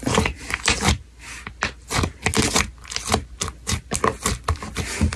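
Homemade slime being stretched and squished by hand, giving irregular sticky clicks and crackles several times a second as it is worked to trap air for a bubble.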